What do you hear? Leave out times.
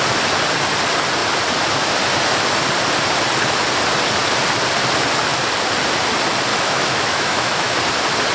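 Waterfall cascading down tiers of rock: a steady, even rush of falling water that never changes.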